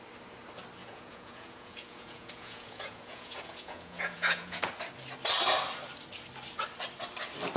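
Puppies moving about on a fabric couch: scattered soft scuffs and clicks, a loud, short hissing burst about halfway through, and a scrambling rustle near the end as a puppy climbs up onto the cushions.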